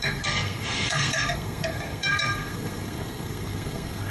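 A metal spoon clinking against the rim and side of an enamelled cast-iron pot of soup: a handful of short, ringing clinks, mostly in pairs, over the first two and a half seconds.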